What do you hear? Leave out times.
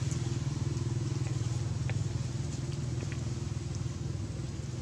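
A small engine running steadily with a fast, even pulse, slowly growing fainter.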